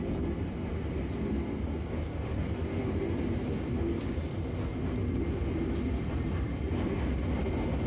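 Hankyu Kyoto Line electric train heard from inside the car, running and getting under way after the doors have closed: a steady rumble of wheels and motors that grows slowly louder.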